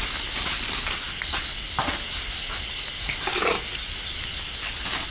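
Crickets chirring steadily at a high pitch, with a few faint rustles and knocks from sawdust-filled mushroom bags being handled.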